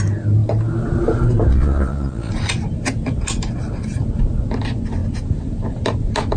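Scattered light clicks and scratches of fingers working the small headphone-jack cable connector back onto the logic board of a 21.5-inch iMac.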